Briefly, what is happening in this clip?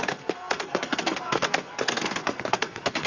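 Rapid automatic gunfire from several rifles and a machine gun firing at once, the shots dense and overlapping.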